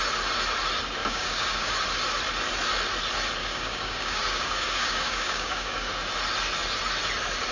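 Rock crystal (quartz) sphere ground by hand on a spinning wet grinding wheel: a steady gritty hiss of stone and water on the wheel over a low motor hum, with a small click about a second in.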